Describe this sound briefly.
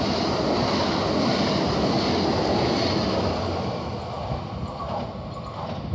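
Leonardo Express electric train passing through the station at speed without stopping.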